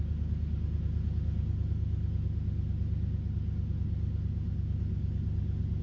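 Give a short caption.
A 2011 Chevy Suburban 2500's L96 6.0-litre V8, breathing through JBA short headers and a Flowmaster FlowFX exhaust, cold-started.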